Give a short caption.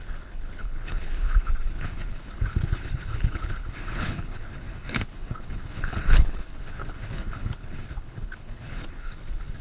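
Water lapping and splashing against a rocky shoreline close to the microphone, with wind rumble on the microphone.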